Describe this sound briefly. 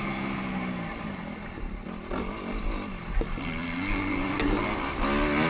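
Honda CRF250R's single-cylinder four-stroke engine revving hard, the pitch climbing under throttle and dropping as it is rolled off, again and again through the gears on a motocross track. A few sharp knocks cut in here and there.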